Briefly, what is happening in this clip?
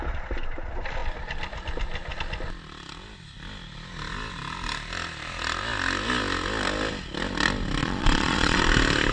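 Dirt bike engine revving up and down as it is ridden over a rough trail.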